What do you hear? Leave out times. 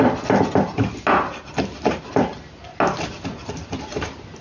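Kitchen knife chopping and mincing raw chicken on a thick round wooden chopping board: quick, uneven runs of knife knocks on the wood.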